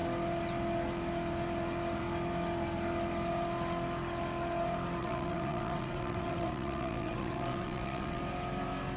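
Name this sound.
outboard engine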